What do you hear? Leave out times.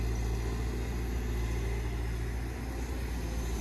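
Heavy diesel engine of a working excavator running steadily.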